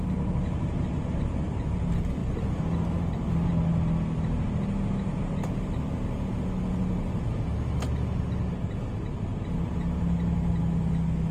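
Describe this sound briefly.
Tractor-trailer's diesel engine and road noise heard from inside the cab while driving at highway speed: a steady low rumble with hiss.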